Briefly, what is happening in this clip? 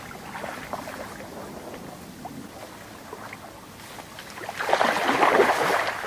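Spawning common carp splashing in shallow water among reeds.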